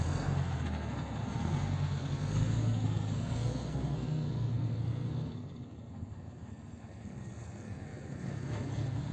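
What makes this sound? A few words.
bus engine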